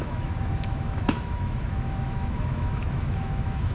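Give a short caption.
A steady low rumble, with two cats crunching dry kibble close by.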